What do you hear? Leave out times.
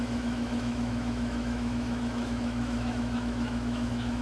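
A steady mechanical hum with one strong low tone, unchanging.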